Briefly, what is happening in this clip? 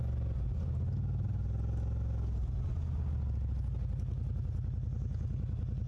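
A CFMOTO ZFORCE 950 HO Sport side-by-side's engine running steadily.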